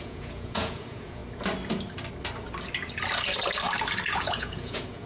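Hands rinsing mixed greens in a stainless steel sink of water: a few separate small splashes and drips, then past the middle a longer splash and trickle as a handful of greens is lifted out and water runs off it.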